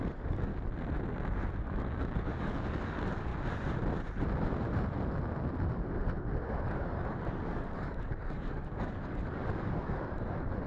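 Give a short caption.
Strong wind blowing across the microphone: a loud, steady, unbroken rumble and rush with constant gusty flutter.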